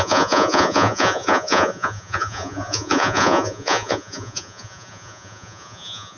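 A basting brush dabbing and tapping over cubed meat in a metal baking tray: a quick run of light clicks and taps, about six a second at first, thinning out and stopping about four seconds in.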